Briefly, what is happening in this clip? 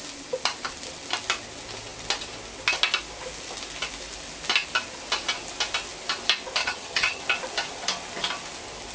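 Chopped green onions sizzling in oil in a nonstick frying pan while being stirred, with frequent clicks and taps of the stirring utensil against the pan.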